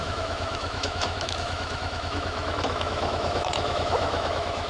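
Motorcycle engine idling with a low, even beat. A few light clicks sound over it, the sharpest a little past halfway.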